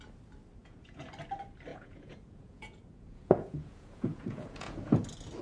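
Tin cups and dishes handled on a wooden table: scattered light clinks and knocks, the sharpest a little over halfway through.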